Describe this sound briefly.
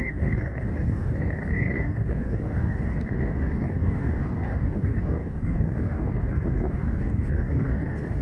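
CFM LEAP-1A jet engines of an Airbus A321neo running at low power as the airliner rolls along the runway, heard through heavy wind noise on the microphone.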